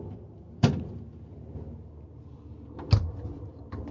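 Small built-in RV refrigerator doors: a sharp click about a second in as the freezer compartment door snaps shut, then a thud and latch click near the end as the main door is pushed closed.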